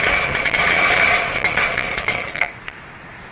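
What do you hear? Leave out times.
A loud power tool running in two long stretches.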